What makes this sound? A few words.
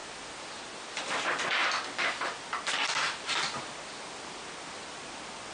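paper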